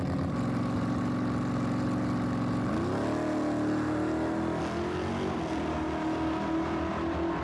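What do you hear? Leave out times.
A 1960s Super Stock drag car's V8 engine is revved and held loud at the starting line.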